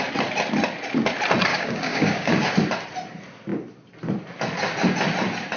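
Fisher-Price plastic pull-along puppy toy clicking and clattering as it is dragged over a wooden floor, a fast run of small clicks with a short break a little past halfway.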